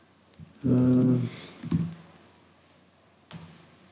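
A few separate computer keyboard keystrokes and clicks, spaced out rather than continuous typing. About a second in, a man gives a short wordless hum.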